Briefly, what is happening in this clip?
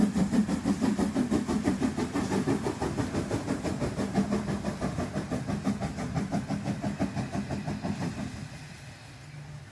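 Narrow-gauge steam train passing close by, its wheels clattering rhythmically over the rail joints.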